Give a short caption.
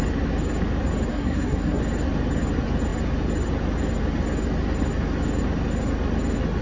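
Heavy truck's diesel engine idling steadily, a low drone heard from inside the cab.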